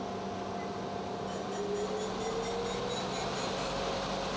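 DMG MORI NLX-2500/500 CNC turning center's spindle running at about 2,000 RPM with a steady hum, then speeding up with a rising whine a little over a second in, on its way to 3,000 RPM.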